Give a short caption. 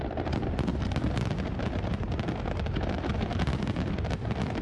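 A dense barrage of aerial firework shells bursting, with loud bangs and crackles overlapping so closely that there is no pause between them.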